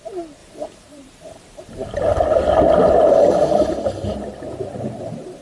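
Underwater breathing noise from a scuba diver's regulator: one long exhalation of bubbles rumbling and gurgling, swelling about one and a half seconds in and fading over the next three seconds, after a few faint squeaks at the start.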